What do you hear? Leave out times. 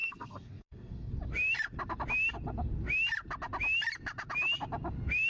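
Grey francolin (teetar), a female, calling.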